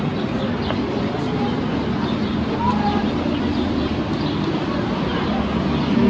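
Street ambience: a steady low rumble of distant traffic with faint bird chirps and distant voices, and a car's engine drawing nearer near the end.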